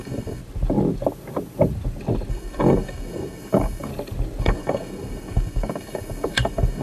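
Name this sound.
kayak paddling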